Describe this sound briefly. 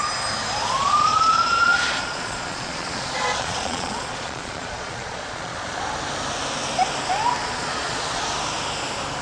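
NYPD police car sirens sounding short rising whoops, many overlapping as a convoy of patrol cars passes.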